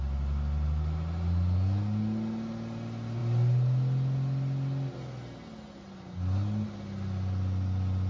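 Isuzu 6BD1-T turbo-diesel inline-six in a dump truck, straight-piped with the muffler cut off, free-revved twice. It climbs slowly to a held high rev that is the loudest part, drops back to idle, then revs up quickly again, holds, and settles back to idle near the end.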